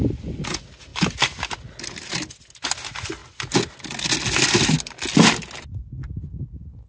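Plastic food bags crinkling and rustling as they are handled and pulled out of a fridge, with a rapid run of small clicks and knocks and one sharp knock about five seconds in; the sound drops away to a faint background about five and a half seconds in.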